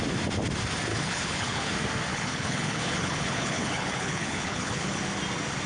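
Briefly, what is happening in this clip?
Road traffic on a multi-lane avenue.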